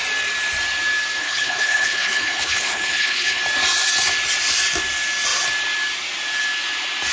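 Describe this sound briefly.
Levoit cordless pet-hair stick vacuum running continuously as it is drawn along the floor.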